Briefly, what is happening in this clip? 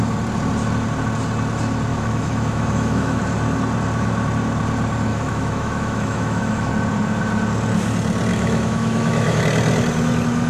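Diesel bus engine heard from on board, with a burst exhaust.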